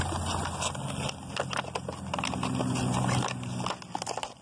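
Plastic packaging and a cardboard box crackling and clicking as they are opened by hand, with a low steady hum underneath that drops away about four seconds in.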